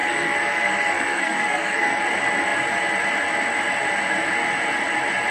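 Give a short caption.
Victor metal lathe running steadily on a single-phase to three-phase inverter: an even mechanical whir with a steady high-pitched whine over it and the inverter's cooling fan in the background.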